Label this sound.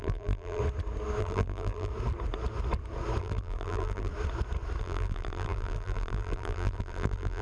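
jet ski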